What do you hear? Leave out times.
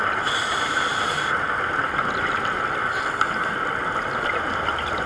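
Muffled underwater sound heard through a GoPro's waterproof housing.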